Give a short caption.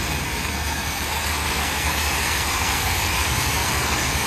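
Many small fountain jets splashing steadily into a shallow pool, an even rushing hiss with a low steady rumble underneath.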